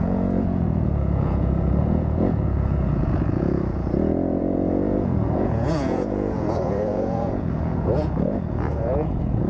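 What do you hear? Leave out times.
Four-stroke single-cylinder Honda CRF250R motocross bike being ridden hard round a dirt track, its engine revving up and dropping back again and again through the throttle and gear changes.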